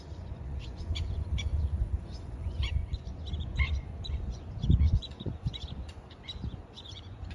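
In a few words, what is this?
bird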